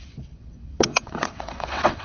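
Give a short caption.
A paperback book being handled on a desk.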